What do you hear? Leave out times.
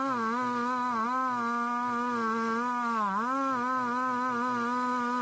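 Two-stroke chainsaw running at high revs, its engine note dipping and recovering again and again as the chain bites into the log.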